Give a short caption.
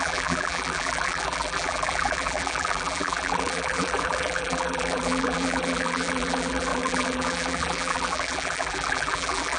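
Steady rush of running water, like a small stream, with a low even hum that fades out and comes back a few times.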